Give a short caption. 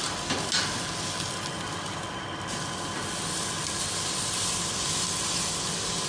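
A thick, 3 cm cut of Black Angus beef sizzling on hot grill grates.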